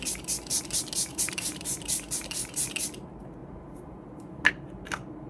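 Pump setting-spray bottle misting the face in quick repeated sprays, about four or five a second, stopping about three seconds in. Two faint short ticks follow near the end.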